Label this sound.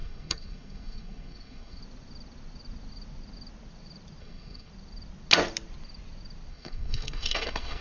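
compound bow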